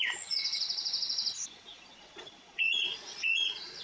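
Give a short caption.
Several songbirds singing: a busy chorus of chirps and short whistled phrases, with a high, buzzy trill repeated several times.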